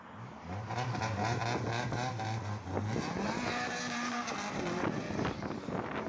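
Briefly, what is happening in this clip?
Car engine revving hard as the car accelerates away.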